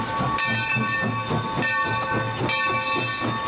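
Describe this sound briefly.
A 2-8-2 Mikado steam locomotive chuffing with quick, even exhaust beats as it hauls a freight train, over the rumble of the train rolling.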